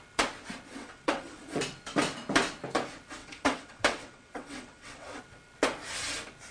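Letters being scraped onto the plastic top of a VCR by hand: a quick series of short scraping strokes, with one longer scrape near the end.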